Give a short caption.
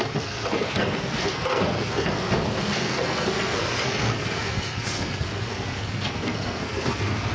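Bulldozer's diesel engine running steadily under load, its low hum shifting now and then, with a constant din of scattered clicks and clatter.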